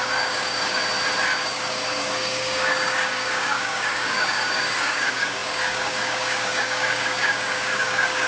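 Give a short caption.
Vacuum cleaner running steadily while its hose nozzle is drawn through a dog's fur. The motor holds one steady pitch, and the air rush wavers slightly as the nozzle moves over the coat.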